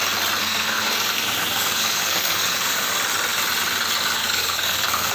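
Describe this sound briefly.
Borewell drilling rig running steadily, its engine and machinery making a continuous loud drone.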